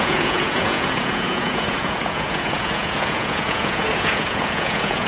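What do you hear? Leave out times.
Busy city street traffic: a steady wash of engine and tyre noise from passing vehicles, including heavy trucks.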